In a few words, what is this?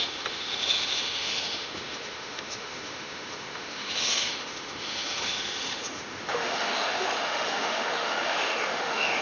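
stream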